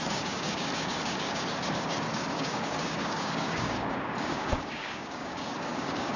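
Alcohol-wetted scrub pad rubbed back and forth over the black ceramic frit border of a new windshield, a steady scrubbing on glass. It is the cleaning of grease and fingerprints off the frit so the urethane will adhere.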